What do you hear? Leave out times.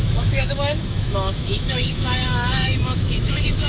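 Steady low road and engine rumble inside a moving car's cabin.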